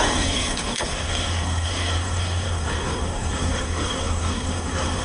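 A fishing cast: a quick swish of the rod, then a single sharp click about a second in as the casting reel is engaged, followed by a faint steady buzz while the lure is reeled in.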